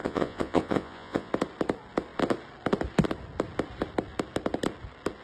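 Aerial fireworks going off in a rapid, irregular string of sharp bangs and pops, several a second, with a brief pause about five seconds in.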